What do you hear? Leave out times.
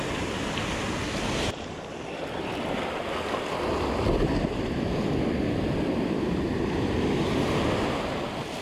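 Ocean surf washing in around the feet with wind buffeting the microphone.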